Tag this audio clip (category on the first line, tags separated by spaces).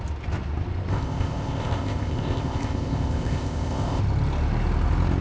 Sound effects > Vehicles
ambience atmosphere Batangas bump cars engine exhaust-pipe exhaust-system honking horn jeepney jolt lurch motorcycles noise Philippines travel trip trucks vehicle